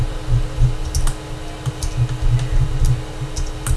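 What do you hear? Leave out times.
Computer mouse and keyboard clicks, about ten sharp clicks at irregular spacing, over a steady low hum and a low rumble.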